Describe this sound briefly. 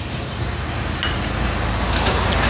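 A metal spoon clinks a few times against ceramic plates while eating, over a low rumble that grows steadily louder.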